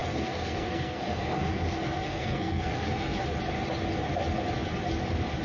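Bathroom sink tap running steadily and faintly.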